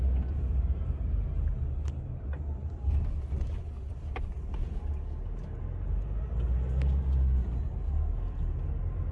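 Steady low rumble of a car driving along a street, engine and road noise heard from inside the cabin, with a few faint clicks.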